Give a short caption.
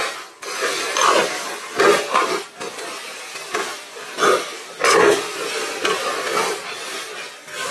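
Irregular rustling and rubbing as a sleeping bag and blankets are handled and spread out, with a few sharp knocks.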